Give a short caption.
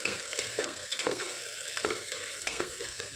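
Sliced onions frying in hot mustard oil in an open aluminium pressure cooker, sizzling steadily, with a metal ladle stirring and knocking against the pot in short irregular clicks.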